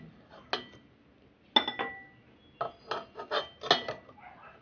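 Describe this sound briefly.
Kitchen tongs clicking and clinking against an air fryer's basket and perforated crisper plate as cooked chicken pieces are picked up. The sharp, ringing clicks come in three bunches with short pauses between them.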